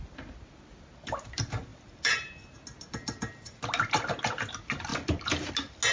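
A paintbrush being rinsed in a jar of water, knocking against the jar: scattered clicks at first, a busier rattle from about three and a half seconds in, then a fast run of loud, sharp ringing taps near the end.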